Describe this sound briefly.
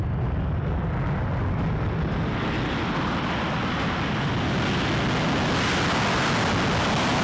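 F-15C Eagle jet fighters' twin afterburning turbofan engines at full afterburner on takeoff: a loud, steady jet roar.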